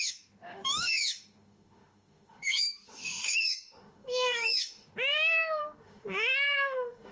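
Cockatiel calling: a string of short, high chirps, then from about the middle, longer drawn-out calls that rise and fall in pitch.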